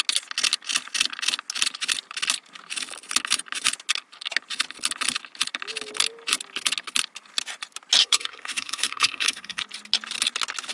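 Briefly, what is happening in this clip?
Kitchen knife slicing a carrot on a plastic cutting board.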